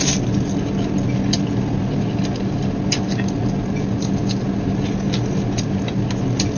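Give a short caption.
Eating sounds at close range: scattered small crisp clicks and crackles from fingers picking apart crispy fried tilapia on aluminium foil and from chewing it.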